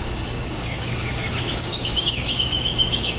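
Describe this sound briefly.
Wild birds calling: scattered high chirps and trills from small birds.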